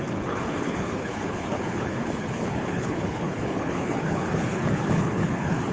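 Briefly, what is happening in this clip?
Steady din of a busy airport terminal concourse, with the rumble of wheeled suitcases rolling over the tiled floor.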